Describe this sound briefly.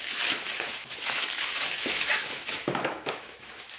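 Clear plastic packing wrap crinkling and crackling as boxes of Pocky are pulled out of it, with several sharp knocks as cardboard snack boxes are handled.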